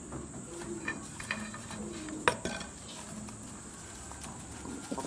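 English Trumpeter pigeons cooing low in a wire cage, with a sharp click about halfway through and a louder coo near the end.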